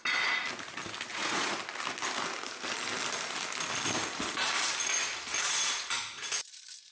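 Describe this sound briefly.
Metal dethatcher parts clinking and clattering as they are handled and set down.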